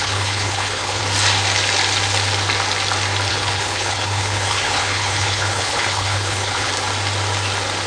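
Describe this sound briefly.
Ribbon murukku dough of rice flour and coconut deep-frying in hot oil, freshly pressed into the pan: a steady sizzling hiss of bubbling oil that swells briefly now and then.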